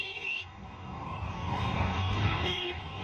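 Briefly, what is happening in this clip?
Busy road traffic heard from inside a moving auto-rickshaw.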